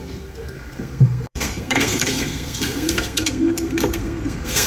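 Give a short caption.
Hands and a tool working on a water rowing machine's steel frame: scattered clicks, knocks and rustles of strap and metal.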